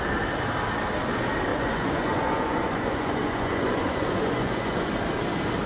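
Distant Boeing 737-800 turbofan engines (CFM56-7B) running steadily: an even rumble with a faint high whine over it.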